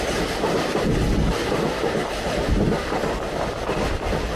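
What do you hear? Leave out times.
A Taroko Express electric tilting train runs through the station at speed, right beside the platform. Its wheels on the rails make a loud, steady rumble with a few brief knocks.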